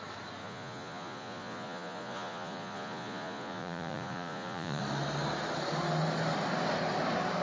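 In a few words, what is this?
loader engine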